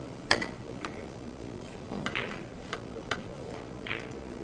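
Several sharp clicks of billiard balls and cue at a carom table, the loudest about half a second in and a few more later, with short scuffing sounds between them.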